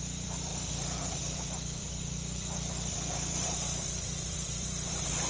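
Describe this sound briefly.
Pressure washer spraying through a 16-inch undercarriage cleaner's nozzles under a car: a steady high hiss of water jets over a steady low hum.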